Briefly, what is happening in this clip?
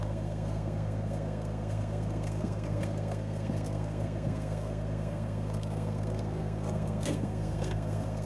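A steady low hum throughout.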